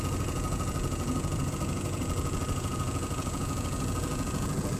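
Outboard motor running steadily, pushing a fibreglass river boat along, heard from aboard.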